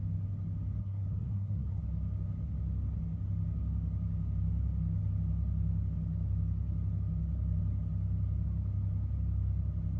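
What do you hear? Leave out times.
Passenger ferry's engines running at steady cruising speed, heard from inside the cabin: a loud, even low drone with a constant hum above it.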